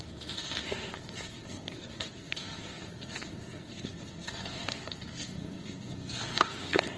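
Gritty charcoal sand crumbled between fingers and trickling onto wet sand, a soft grainy hiss dotted with small crackles. Two sharper snaps come near the end.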